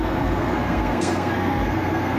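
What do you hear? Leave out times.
Room air conditioner running with a steady hum and whoosh, with a few short soft hisses at uneven gaps over it.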